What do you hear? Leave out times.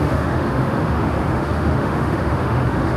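Steady cabin noise of a Boeing 787 airliner, an even rush of air and engine noise that does not change.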